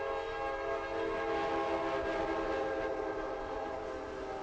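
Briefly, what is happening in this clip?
Norfolk Southern freight locomotive's multi-chime air horn sounding a series of long blasts with short gaps between them, over the low rumble of the moving train.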